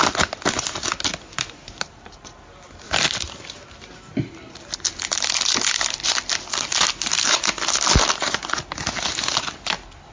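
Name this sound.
card pack wrapper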